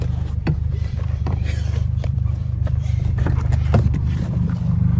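Car engine idling steadily with the driver's door open, with a few scattered clicks and knocks from someone climbing out of the seat.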